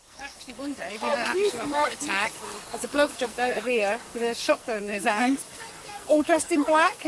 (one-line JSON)
{"title": "Efford Walk Two: Rabbiting man - Rabbiting man", "date": "2010-09-24 16:30:00", "latitude": "50.39", "longitude": "-4.10", "altitude": "82", "timezone": "Europe/London"}